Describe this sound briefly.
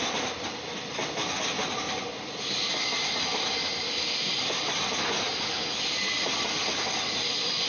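Freight train of Chiki flatcars loaded with long rails rolling past.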